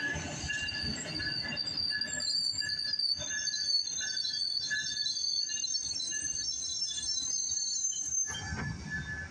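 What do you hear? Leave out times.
Amtrak passenger train led by a Siemens Charger locomotive rolling slowly past as it arrives at a station, with a high metallic squeal in several steady tones over the rumble of the cars.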